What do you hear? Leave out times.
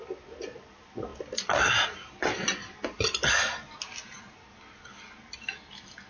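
A person eating close to the microphone.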